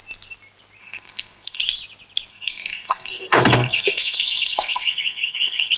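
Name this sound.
birds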